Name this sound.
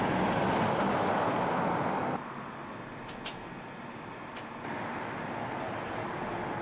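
traffic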